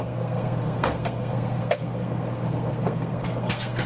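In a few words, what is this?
staple gun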